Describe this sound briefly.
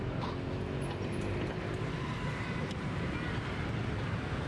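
Steady low rumble of road traffic, with faint voices talking underneath.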